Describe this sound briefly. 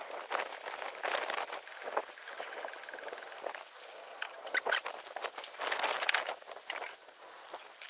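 Hand tools and engine parts clicking, clinking and scraping as hands work among the spark plugs and plug leads of a 1966 Hillman Imp's engine.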